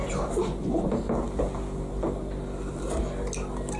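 A cat meowing: the tail of one meow at the start and another beginning right at the end. In between are light clinks and taps of cups and a spoon on the table over a low steady hum.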